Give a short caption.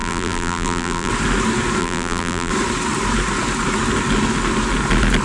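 Steady wind and tyre-on-road noise from a road bike riding in a group, heard through a bike-mounted camera's microphone.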